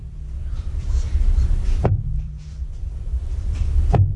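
Low throbbing rumble of handling noise on a body-worn camera, with a sharp knock about two seconds in and a few more near the end.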